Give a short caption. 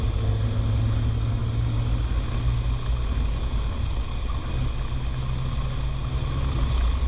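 Studebaker V8 engine and road noise heard from inside the car's cabin, running at a steady speed with a constant low drone.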